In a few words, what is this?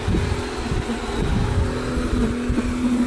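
wind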